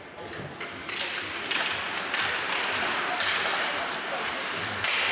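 Spectators at a team sports game cheering and shouting, building up about a second in, with a few sharp thuds.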